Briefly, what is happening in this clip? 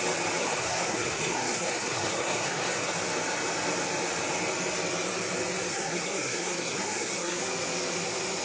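Handheld gas blowtorch burning steadily as it is played over a hanging carcass to singe off the hair.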